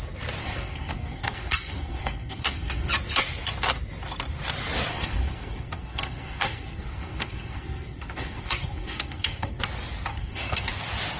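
Scattered sharp clicks and taps of pliers and hose clamps being handled in a car's engine bay, irregular and a second or more apart, the loudest few in the first half.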